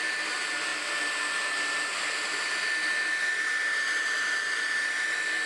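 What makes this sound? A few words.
vacuum cleaner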